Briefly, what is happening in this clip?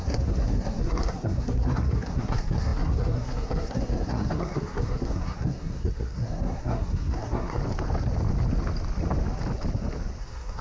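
Wind buffeting the microphone of a camera on a Trek Remedy mountain bike descending a dirt and gravel trail at speed. The tyres crunch over the surface and the bike rattles over bumps in many quick knocks.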